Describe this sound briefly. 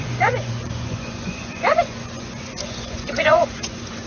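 A dog giving short, excited yips and whines, about six of them at uneven intervals.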